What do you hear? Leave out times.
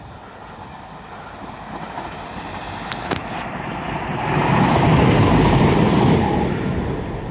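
Diesel passenger train approaching along the line and passing underneath.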